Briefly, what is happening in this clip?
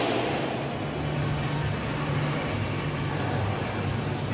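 Steady low hum of heavy shop machinery.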